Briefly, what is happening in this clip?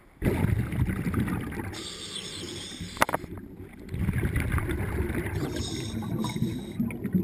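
Diver breathing underwater through a regulator: a hissing inhalation alternates with a gurgling rush of exhaled bubbles, about four breath cycles.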